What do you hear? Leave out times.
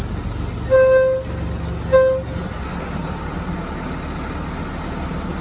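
A launch boat's engine idling with a steady low hum.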